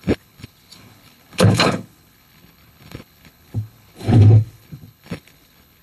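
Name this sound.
jet pump housing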